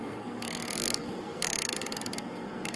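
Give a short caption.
Turret on a Tangent Theta 5-25 riflescope being dialed, giving runs of crisp, positive detent clicks in several short bursts with pauses between.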